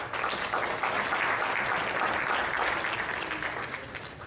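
Audience applauding, starting abruptly and fading near the end.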